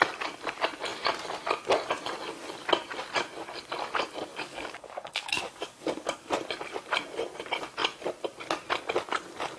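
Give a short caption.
Close-miked chewing and wet mouth sounds of a person eating skewered tteokbokki in thick spicy sauce: a fast run of small sticky clicks and smacks.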